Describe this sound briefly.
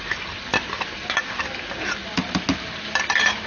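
Chicken gizzards frying in oil, a faint steady sizzle with scattered sharp clicks and taps through it.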